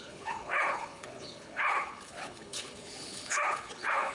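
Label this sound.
dog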